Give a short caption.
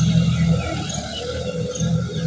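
Sonalika DI-50 RX tractor's diesel engine running under load as it pulls a rotavator through flooded paddy, its low note swelling and dipping.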